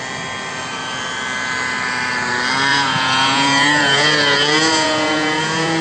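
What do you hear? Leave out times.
Radio-controlled Seagull 40 model airplane's engine buzzing as it flies overhead. The pitch rises and falls with the throttle and the plane's passes.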